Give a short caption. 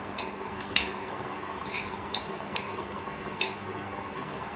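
Chopsticks clinking and tapping against a ceramic bowl while noodles are eaten.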